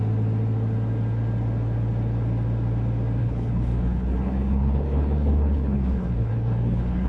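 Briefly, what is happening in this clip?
Opel Insignia 2.0 CDTi four-cylinder diesel, fully warmed up, heard from inside the cabin while its revs are raised from idle to about 3000 rpm.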